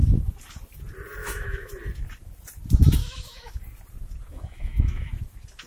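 Goats bleating, about three calls, over low rumbling thuds that are louder than the calls.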